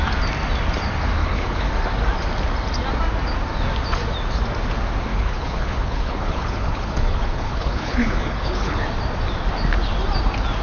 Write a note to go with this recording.
street in front of Hufeland school, only a few pupils around, the sound of a gong, (Sony PCM D50, DPA4060)